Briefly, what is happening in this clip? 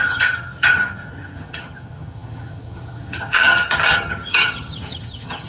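Sharp metallic clicks and clinks as bolts and hardware are handled and pushed into the steel ladder mount.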